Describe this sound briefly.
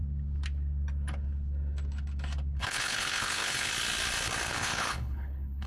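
Scattered metallic clicks and ratcheting from hand tools at the transfer case's twin-stick shifter linkage, over a steady low hum.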